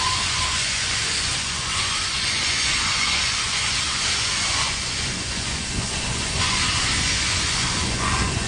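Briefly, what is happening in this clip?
Covered hopper cars of a long freight train rolling past close by: the steady rumble and hiss of steel wheels on rail, with a few sharp clicks over the rail joints.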